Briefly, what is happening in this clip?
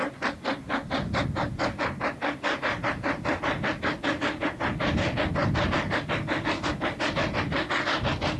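Narrow-gauge steam locomotive chuffing as it pulls away with a goods train, the exhaust beats getting quicker as it gathers speed.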